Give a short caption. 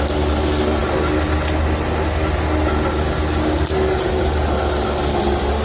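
RC lawn mower running across grass: its 775 brushed electric cutting motor, salvaged from a cordless drill, spinning 3D-printed blades along with the crawler's drive, giving a steady tone.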